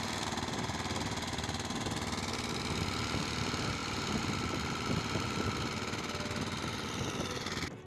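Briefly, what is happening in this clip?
Small long-shaft outboard engine driving a river ferry pontoon, running steadily with a dense rapid chugging.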